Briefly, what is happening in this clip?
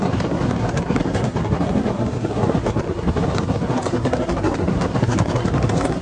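Strong wind buffeting the microphone.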